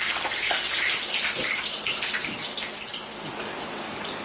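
Hand-cut French fries sizzling and crackling in hot oil during their second fry, to finish them off. The sizzle is loudest at first and eases off over the few seconds.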